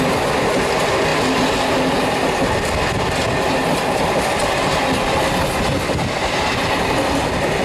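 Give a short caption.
An electric freight locomotive passes close by.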